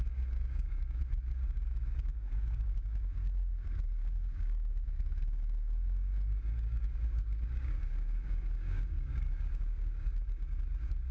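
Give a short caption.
PGO 500i off-road buggy's engine running under way, heard from the open cockpit as a loud, steady, heavy low rumble. The engine note rises and falls a little with the throttle.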